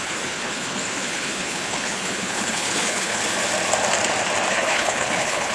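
Model train of tank wagons running past on the layout track: a steady rolling rattle of small wheels on rails that grows louder as it passes close, about three and a half seconds in, then starts to fade.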